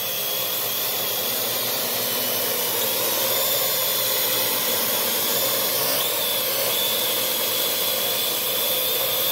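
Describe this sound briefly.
Parrot AR.Drone quadcopter in flight: its four electric motors and propellers make a steady buzzing hiss with a high, wavering whine.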